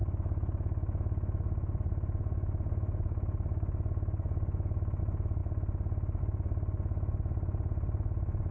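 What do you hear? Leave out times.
Steady low rumble of wind and road noise while riding a highway.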